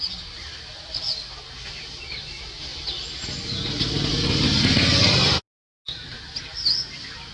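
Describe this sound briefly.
Small birds chirping repeatedly over a steady low rumble of road traffic.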